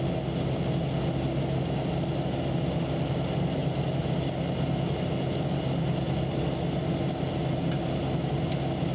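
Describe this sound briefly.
Diesel engine of asphalt-paving machinery running at a steady speed, a constant even hum.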